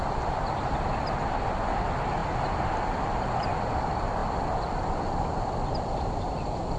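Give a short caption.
Pine-forest ambience: insects trilling steadily at a high pitch over a low, even rushing hiss, with a few faint short chirps scattered through.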